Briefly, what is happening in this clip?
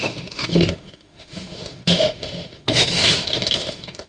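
A metal spoon scraping and clinking against a metal kadai in a dozen or so irregular strokes as crisp fried sev is tossed and stirred. The sugar syrup is drying into a coating on the strands.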